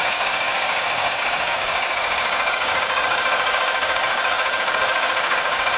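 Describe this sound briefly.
Electric drill running with a steady, high whine, spinning a 180 V DC treadmill motor's shaft to drive it as a generator.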